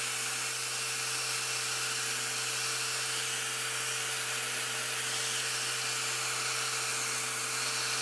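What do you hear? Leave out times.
Random orbital sander with a 360-grit disc spinning up and running steadily while sanding the metal face of an old vise.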